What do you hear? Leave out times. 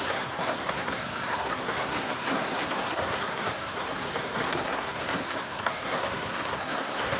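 Heavy hail falling, a dense, steady rattle of hailstones striking a Ford pickup truck, plastic bin lids and the ground.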